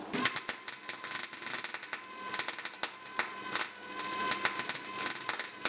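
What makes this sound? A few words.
welder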